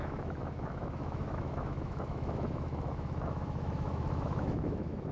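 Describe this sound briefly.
Yamaha Virago XV1100's air-cooled V-twin engine running steadily while riding, under heavy wind rush on the microphone.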